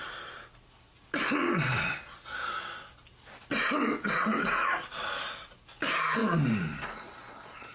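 A man coughing and clearing his throat in three bouts about two seconds apart, each a harsh burst that ends in a falling, voiced rasp.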